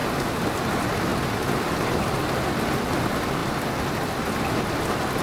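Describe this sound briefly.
Steady rainfall: a dense, even hiss of rain on surfaces, with no distinct thunderclap or rumble.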